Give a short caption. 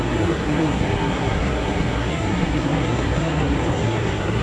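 Steady mechanical hum of a Suntec ST-T350 two-axis CNC metal lathe running.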